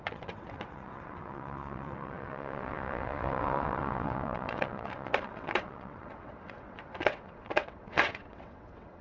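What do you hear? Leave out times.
A tabby cat eating dry kibble from a foil tray, with sharp crunches and clicks in two bursts.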